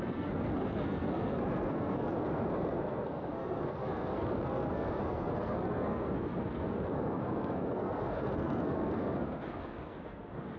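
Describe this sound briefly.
Paramotor in flight: a loud, steady rumble of the motor mixed with wind rushing over the microphone.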